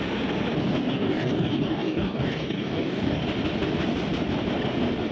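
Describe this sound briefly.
Freight train cars rolling past close by, a steady rumble and clatter of steel wheels on the rails.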